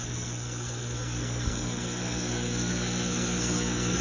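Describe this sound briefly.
Steady low hum with a faint hiss, growing slightly louder.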